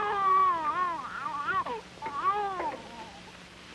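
A baby crying in two wavering wails, the first about two seconds long, the second shorter.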